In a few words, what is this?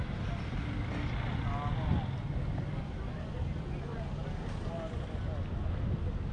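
wind noise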